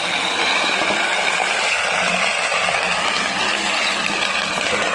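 Road roller running over glass liquor bottles: a steady engine hum under a dense crackle of glass crunching and breaking.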